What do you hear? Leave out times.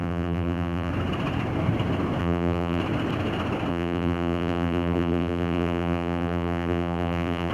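Diesel engine of a purse-seine fishing vessel under way, heading out of harbour.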